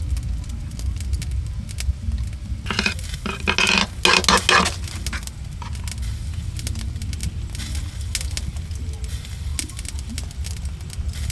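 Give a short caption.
Steady sizzling and crackling at a cooking fire.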